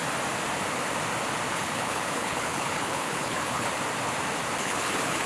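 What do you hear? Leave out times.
Small mountain waterfall and stream rushing over rocks, running full with snowmelt: a steady rushing of white water.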